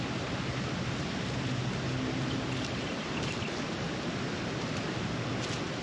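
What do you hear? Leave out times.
Soft rustling in a hay bale's straw with a few light ticks, as an Australian magpie forages and pecks for cockroaches, over a steady outdoor hiss.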